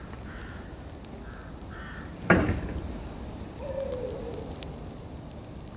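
Foot pedal of a large wheeled plastic waste container pressed, its metal pedal-and-rod linkage giving a single sharp clunk about halfway through as the lid lifts open.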